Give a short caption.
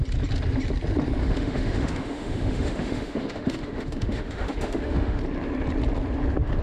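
Mountain bike riding fast down a dirt forest trail, heard from a camera on the bike or rider: tyres rolling over dirt, wind on the microphone, and frequent rattling knocks from the bike over bumps. A steady buzzing note runs underneath and drops out briefly a few times.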